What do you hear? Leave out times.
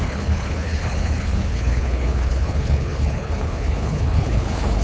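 Street traffic dominated by the steady low hum of a heavy vehicle's engine running close by.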